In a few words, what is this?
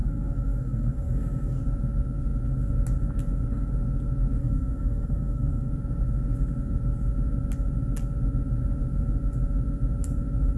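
room tone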